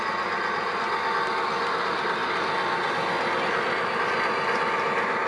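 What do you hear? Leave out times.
Piko G-scale BR 218 model diesel locomotive running on a garden railway, a steady engine-like running sound that grows gradually louder as the train comes closer.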